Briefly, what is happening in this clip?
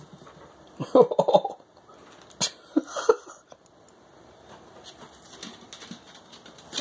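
Chinchillas moving about in hay beside a wire cage: scattered rustling and clicks.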